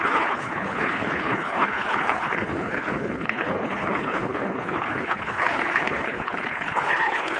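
Mountain bike riding along a gravel and dirt trail: a steady rush of tyre noise and wind on the bike-mounted camera, with scattered clicks and rattles from the bike and a short squeak near the end.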